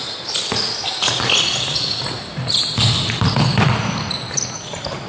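Basketball dribbled on a hardwood gym floor, a run of bounces that grow louder about three seconds in as the ball comes close, with short high squeaks of sneakers on the court.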